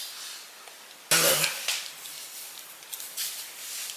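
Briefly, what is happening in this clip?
Camera handling noise: a couple of small clicks.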